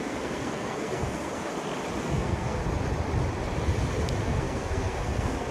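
Fast creek water rushing over rocks in rapids, a steady hiss, with wind buffeting the microphone from about two seconds in.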